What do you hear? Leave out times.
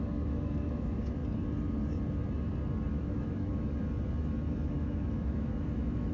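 Airbus A319's CFM56 turbofan engines heard from inside the cabin, spooling up to takeoff thrust.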